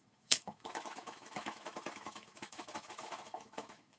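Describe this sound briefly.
A water-filled plastic bottle shaken hard by hand: a faint, rapid, even run of sloshing strokes.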